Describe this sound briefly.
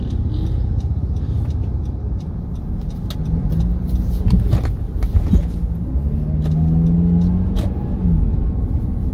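A car driving slowly through town traffic, heard from inside the car: a steady low engine and road rumble with a few brief knocks.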